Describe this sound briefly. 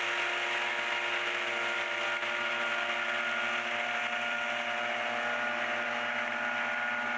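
Two-man tea harvester's small petrol engine running.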